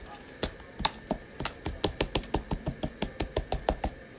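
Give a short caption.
A plastic-cased ink pad tapped again and again onto a large red rubber buffalo-check background stamp.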